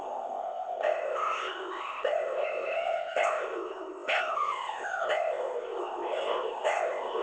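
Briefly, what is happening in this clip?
Two Siberian huskies howling together, their overlapping calls gliding up and down without a break.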